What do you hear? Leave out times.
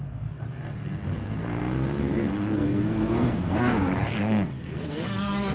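Several motocross dirt bike engines revving on a dirt track, their pitch rising and falling with throttle and gear changes.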